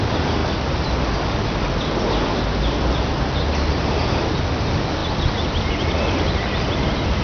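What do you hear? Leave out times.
Steady outdoor background noise with faint, scattered bird calls.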